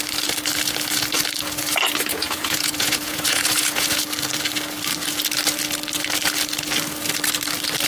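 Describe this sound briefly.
Handling noise of a hard plastic taser platform mount being pressed and slid into nylon MOLLE webbing on a vest carrier, with a metal butter knife prying under the webbing: a continuous run of small clicks, scrapes and crinkling fabric. A faint steady hum sits underneath for most of it.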